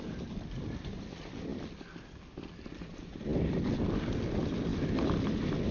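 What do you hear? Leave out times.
Wind buffeting an action camera's microphone while a Cube Stereo One22 mountain bike rolls along, with its tyres rumbling.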